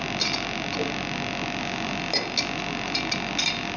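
A few light, sharp clicks and taps of lab glassware and equipment being handled, one near the start and a quick cluster in the second half, over a faint steady hum.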